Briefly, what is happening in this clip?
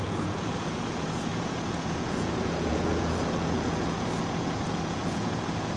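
Fire engine's diesel engine running steadily at the pump panel with its hose lines connected, driving the fire pump: a constant low rumble with a steady hum.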